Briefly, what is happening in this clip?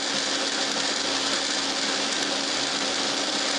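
Milling machine running steadily while its cutter mills a helical groove in a metal workpiece, the table hand-fed so the geared dividing head turns the work. Constant machine hum and whir with a dense cutting hiss and no breaks.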